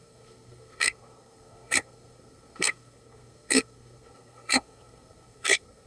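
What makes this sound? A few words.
clock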